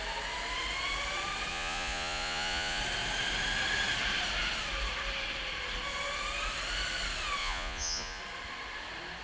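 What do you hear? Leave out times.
Electric go-kart motor whining under load.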